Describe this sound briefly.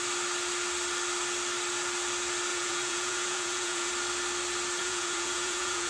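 Handheld cordless power tool with a socket on a tractor wheel nut.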